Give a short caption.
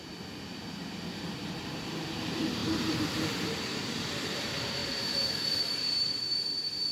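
PKP Intercity passenger coaches behind an EU07 electric locomotive rolling along the platform.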